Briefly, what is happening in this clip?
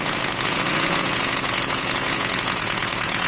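Model five-cylinder radial engine running steadily on compressed air, driving a propeller: a fast, even chatter of exhaust beats over a strong hiss of escaping air.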